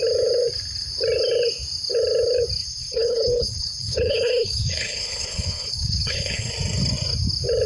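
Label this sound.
animal call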